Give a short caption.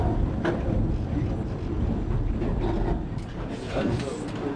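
An EGT6 tram heard from its driver's cab running along the track: a steady rumble of wheels and running gear, with a few sharp clicks along the way.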